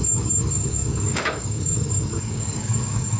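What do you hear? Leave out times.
Lowered Chevrolet pickup trucks running at low speed, a steady low engine rumble.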